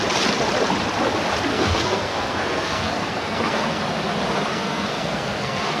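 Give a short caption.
A jungle stream rushing steadily over rock cascades. A few light knocks come through.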